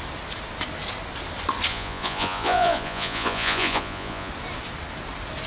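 Tennis ball struck by a racket on a serve, then several sharp pocks of racket hits and ball bounces over the next few seconds. Another hard serve is struck right at the end, the loudest hit.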